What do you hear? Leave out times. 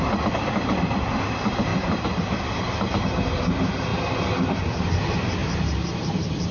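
Diesel railcars on the line.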